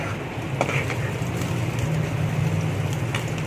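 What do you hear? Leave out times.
Chopped onions sizzling in hot ghee in a metal frying pan, stirred with a slotted metal spoon that clicks against the pan several times.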